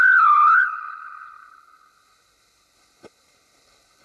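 A person whistling one short note that wavers up and down twice in under a second, its echo hanging on for about another second in a large hard-walled hall. It is a call for a reply to be copied.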